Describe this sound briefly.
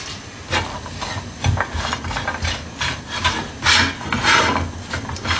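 Silicone spatula scraping and knocking on a nonstick crepe pan as diced salami and sucuk are stirred, in irregular strokes.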